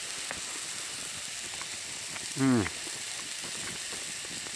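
Hot cast-iron skillet sizzling steadily with steak on it. About two and a half seconds in comes a brief low hum of a man's voice, falling in pitch, and there is a small click near the start.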